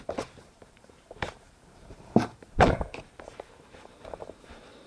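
A T-shirt rustling as hands unfold and shake it out: several short rustles, the loudest about three seconds in.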